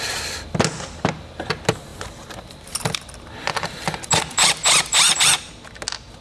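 Pliers and plastic tool holders being handled and pressed into a Tool Grid board in a toolbox drawer: a run of sharp clicks and metal clinks, with a quick cluster of them about halfway through.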